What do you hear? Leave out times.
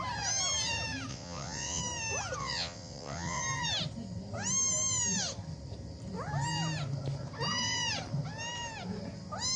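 Several young kittens mewing over and over.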